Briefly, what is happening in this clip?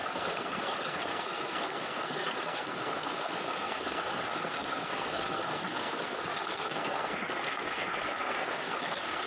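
River water gushing fast over a rock close to the microphone, a loud, steady rush.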